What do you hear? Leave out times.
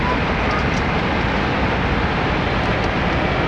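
Steady rush of airflow and engine noise on the flight deck of a Boeing 767 on approach.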